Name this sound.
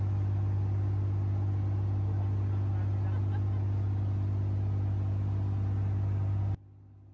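boat engine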